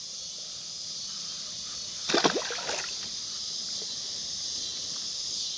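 A small smallmouth bass released by hand splashes into the river beside a kayak, one short splash about two and a half seconds in, with a smaller slosh just after.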